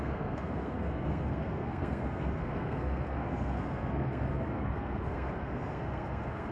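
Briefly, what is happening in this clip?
Steady low rumble of outdoor city background noise.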